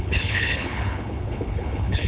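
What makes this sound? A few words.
freight train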